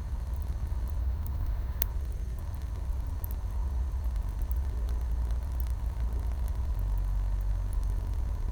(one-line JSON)
{"title": "Poznan, Mateckiego Street, bathroom - water static", "date": "2012-10-27 21:10:00", "description": "a weak flux of water hitting the sink. mics placed millimeters from the hitting point. water continuously hitting the surface of the sink creates beautiful, intricate static sounds.", "latitude": "52.46", "longitude": "16.90", "altitude": "97", "timezone": "Europe/Warsaw"}